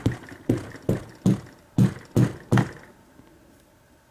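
About seven sharp metallic taps and clicks, roughly two a second, that stop about two and a half seconds in: the brass key pins being knocked out of a disassembled American Lock 1100 padlock cylinder.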